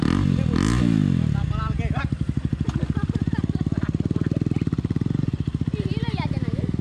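KTM Duke 250's single-cylinder engine idling just after being started, with one quick rev rising and falling about half a second in, then a steady, evenly pulsing idle.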